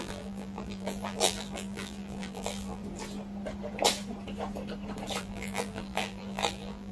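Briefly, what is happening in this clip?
Close-miked slurping and chewing of spicy instant noodles: wet mouth smacks and slurps in quick, irregular succession.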